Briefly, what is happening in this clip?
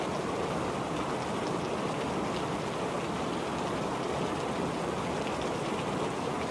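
Steady rain falling, a dense even hiss of countless drops without a break.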